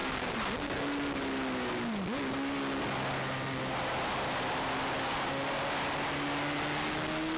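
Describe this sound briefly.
Racing sidecar outfit's engine at speed on track, very loud, its pitch climbing, dipping sharply and climbing again, under heavy wind noise on the onboard microphone.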